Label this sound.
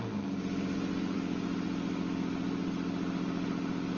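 car engine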